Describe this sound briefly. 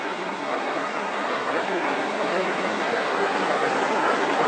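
Steady, even rushing ambience of open water.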